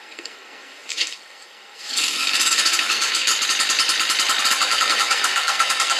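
Small 63 cc two-stroke portable generator being started cold on the choke: after a short scrape about a second in, the engine catches about two seconds in and runs with a loud, fast, even buzz.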